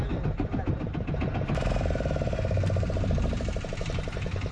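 A fishing boat's engine running with a rapid, even knock; it gets somewhat louder about one and a half seconds in.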